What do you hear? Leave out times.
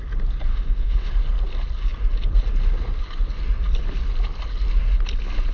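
Wind buffeting the microphone at water level, a heavy low rumble, with water sloshing and small splashes against the board.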